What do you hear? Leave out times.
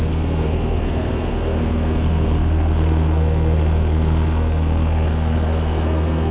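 Cessna 172S Skyhawk's four-cylinder Lycoming engine and propeller, heard from inside the cabin. It runs at low power while lining up.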